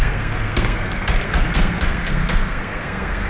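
Computer keyboard typing: a quick, uneven run of about a dozen key clicks, stopping about two and a half seconds in.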